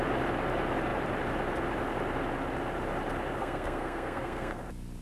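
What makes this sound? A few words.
noise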